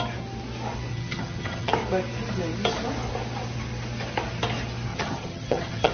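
Wooden spoon stirring chopped sweet potato leaves in a pot, with irregular scrapes and knocks against the pot, over the sizzle of the greens cooking.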